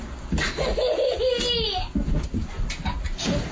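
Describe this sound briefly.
A young child laughing in quick repeated bursts, with a few thumps in between.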